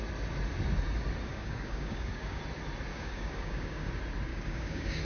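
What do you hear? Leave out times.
Steady low road and engine noise inside the cabin of a moving car in city traffic.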